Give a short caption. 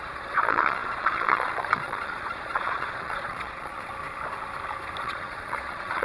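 Hooked fish splashing and thrashing at the water's surface beside a boat, in two faint spells.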